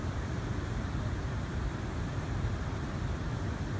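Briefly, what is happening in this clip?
Iguaçu Falls: a massive waterfall, loud and steady, a continuous rush of water pouring over the cliffs into the gorge.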